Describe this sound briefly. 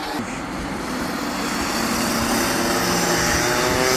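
Several Rotax two-stroke racing karts coming through a corner one after another, each engine note rising in pitch as it accelerates out, overlapping into a dense buzz when the pack passes closest.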